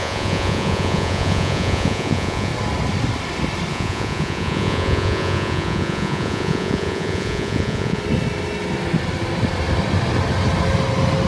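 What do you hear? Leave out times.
Single-cylinder diesel engine of a two-wheel walking tractor running steadily.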